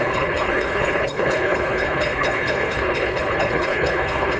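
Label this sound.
freight train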